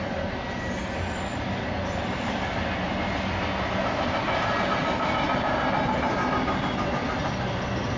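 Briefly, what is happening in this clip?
Double-stack intermodal freight train rolling past, its wheels clattering over the rails.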